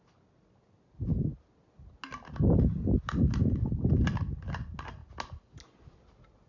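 A plastic drinking bottle handled close to the microphone. There is a low bump about a second in, then about three seconds of sharp crackles and clicks as the screw cap is worked onto the bottle, tailing off.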